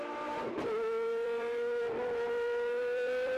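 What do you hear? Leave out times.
Peugeot V10 of a three-seat Formula 1 car revving hard as the car pulls away. The engine note is very loud, climbing in pitch and dropping back sharply several times, as at gear changes.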